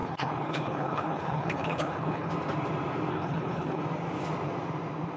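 Steady drone of an Airbus A380 cabin in flight, with a few light clicks and knocks from things being handled and a short hiss about four and a half seconds in.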